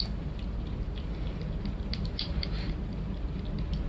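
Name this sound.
food sprinkling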